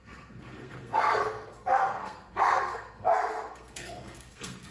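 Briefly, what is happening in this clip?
A dog barking and yipping in a series of short barks.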